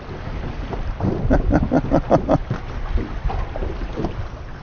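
Small waves slapping against the side of the fishing boat over a low wash of wind and water, with a quick run of light slaps in the middle.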